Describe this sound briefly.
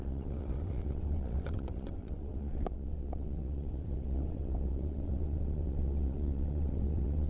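A steady low rumble throughout.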